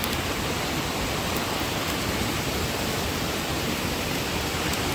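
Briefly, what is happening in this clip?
River water rushing steadily, a constant even noise, with a few faint ticks over it.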